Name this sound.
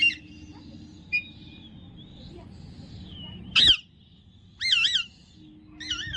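parakeet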